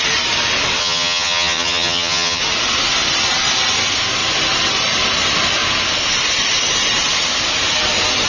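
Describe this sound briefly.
Band sawmill blade cutting lengthwise through a large log: a steady, loud hiss that swells and eases slightly.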